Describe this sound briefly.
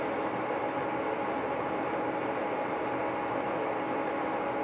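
Lucas model 41 horizontal boring mill running steadily while its spindle bores a pin hole through the steel quick attach: an even machine hum with a few held tones that does not change.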